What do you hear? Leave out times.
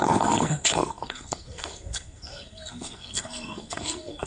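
Quick running footsteps in sandals on a paved road, with the knock and rattle of a stick driving a rolling old tyre.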